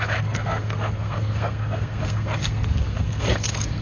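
Pit bull panting close by, a run of short repeated breaths.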